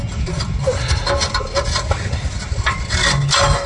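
Metal knocking and rubbing as an old exhaust pipe is handled and worked loose under a 1989 Pajero, with two sharper clanks near the end, the louder about three and a half seconds in.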